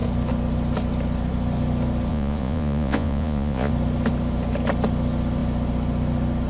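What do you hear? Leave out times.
Sewer jetter's engine running steadily, with a few sharp clicks and knocks over it.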